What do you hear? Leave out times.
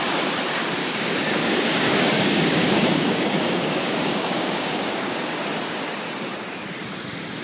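Ocean surf breaking and washing up a sandy beach.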